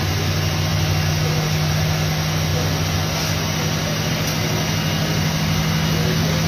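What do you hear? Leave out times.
Siemens Siwamat Plus 573 front-loading washing machine running through its rinse-and-spin programme, giving a steady motor hum.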